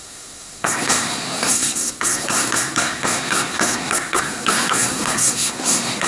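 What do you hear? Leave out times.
Chalk writing on a blackboard.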